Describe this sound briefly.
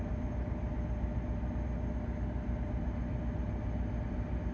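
Caltrain diesel locomotive idling while standing at the platform: a steady engine drone with a low rumble and a few held tones.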